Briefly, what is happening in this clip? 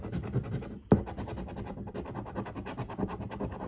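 A coin scraping the coating off a paper scratch-off lottery ticket in rapid short strokes, in three stretches broken by two brief pauses.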